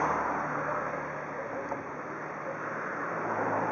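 DR Class 18 201 steam locomotive standing under steam, giving off a steady rushing hiss of steam that swells near the start and again near the end.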